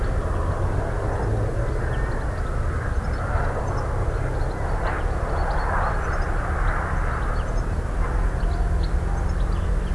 urchins wood, ryedale district ... - horses and hounds ...
horses and hounds ... parabolic ... bird calls ... goldfinch ... dunnock ... red-legged partridge ... crow ... pied wagtail ... meadow pipit ... and although distant ... some swearing ...